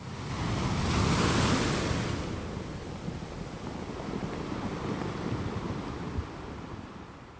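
Sea surf: a wave rushes in and breaks, loudest about one and a half seconds in, then washes out and fades away slowly.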